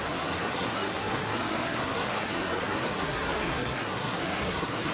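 Large breaking ocean surf: a steady, even wash of noise with no single wave crash standing out.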